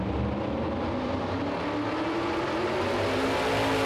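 Outlaw 4x4 pulling truck's engine at high revs under load, its pitch climbing steadily and getting louder near the end as the truck starts dragging the sled.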